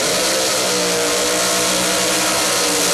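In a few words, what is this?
drag car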